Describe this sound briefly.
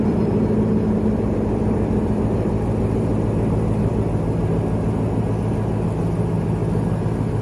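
Alsthom diesel-electric locomotive's engine running under load as the train pulls out of the station.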